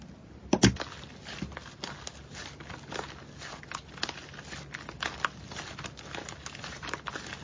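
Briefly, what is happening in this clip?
Crunchy slime being stretched, squeezed and poked by hand, giving dense runs of crackling and popping clicks, with two short quieter pauses between clips.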